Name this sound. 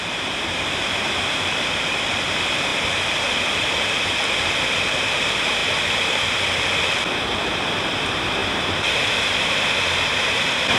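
stream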